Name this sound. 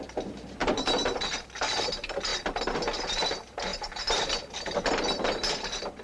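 glass bottles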